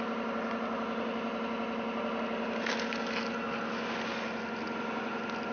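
A steady hum with fixed tones, with one light click about three seconds in.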